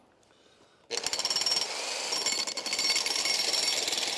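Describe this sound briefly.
TR Industrial 120-volt corded electric demolition hammer, fitted with a ground rod driver bit, driving a rebar pin into the ground.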